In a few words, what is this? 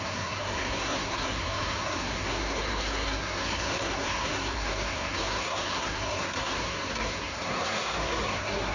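hand mixer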